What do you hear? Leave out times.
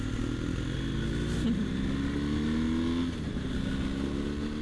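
BMW R1250 GS boxer-twin motorcycle engine heard from the bike while riding, its note climbing and dropping over and over as it accelerates and eases off through bends. Under it runs a steady rush of wind and road noise.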